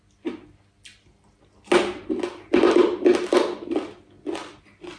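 Close-up chewing of crispy deep-fried pork belly: a few soft mouth sounds, then loud, irregular crunching from about two seconds in, roughly three crunches a second, easing off near the end.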